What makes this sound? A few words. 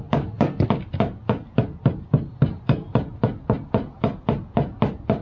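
tapping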